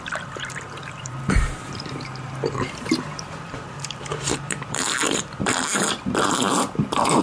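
Close-miked wet eating sounds of bone marrow and slimy ogbono soup: small clicks and smacks, then four short slurps in the second half.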